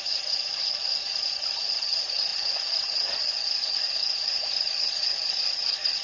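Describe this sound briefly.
Steady night chorus of insects, a continuous high, finely pulsing trill like crickets.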